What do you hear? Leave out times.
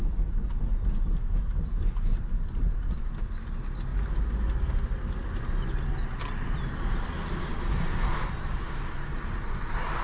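Car engine and road noise heard from inside the cabin of a Volvo S60 while driving: a steady low rumble.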